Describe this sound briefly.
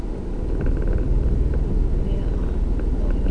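Car cabin noise while driving: a steady low rumble of engine and tyres heard from inside the car.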